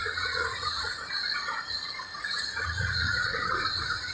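JCB backhoe loader's diesel engine running as the front loader bucket is lifted, the engine and hydraulics working harder about three seconds in. A steady, busy high-pitched chatter runs underneath.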